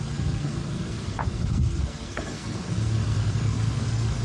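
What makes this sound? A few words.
motor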